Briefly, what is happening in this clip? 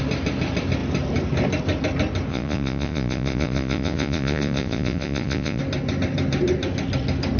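Heavy diesel engine of quarry machinery running steadily.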